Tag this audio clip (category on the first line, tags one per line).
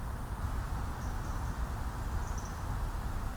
Soundscapes > Nature
natural-soundscape
soundscape
meadow
phenological-recording
nature
field-recording
raspberry-pi
alice-holt-forest